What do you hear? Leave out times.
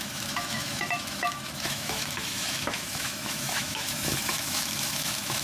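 Egg fried rice sizzling in a nonstick wok as a wooden spatula stirs and scrapes through it.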